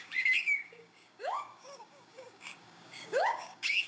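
Six-month-old baby laughing in three loud bursts, each opening with a rising squeal.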